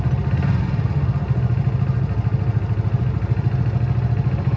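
Motorcycle engine idling steadily, its firing pulses even and unbroken.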